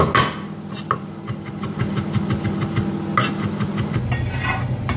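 Chef's knife chopping garlic cloves on a wooden cutting board. Two sharp knocks just after the start, then lighter, irregular taps of the blade on the board.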